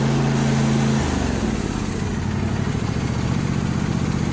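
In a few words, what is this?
lawn tractor engine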